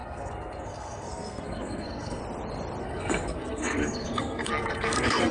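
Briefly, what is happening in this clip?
Steady rush of a small flowing river with faint birdsong.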